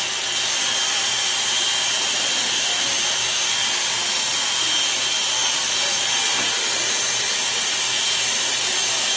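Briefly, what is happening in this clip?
Corded electric hair clippers running steadily while shearing hair very short on the side and back of a head.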